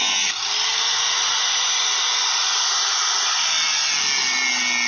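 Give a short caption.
Angle grinder with a cut-off disc cutting through the rusted metal of a water tank: a steady, loud grinding screech with the motor's whine underneath.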